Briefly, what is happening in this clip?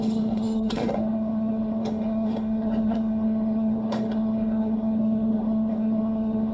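Steel flat bar being clamped against a steel tank door: scattered metal clinks and knocks.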